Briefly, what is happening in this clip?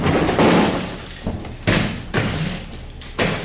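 Push broom sweeping the plywood floor of an enclosed cargo trailer: repeated scraping swishes, with a few sharp knocks among them.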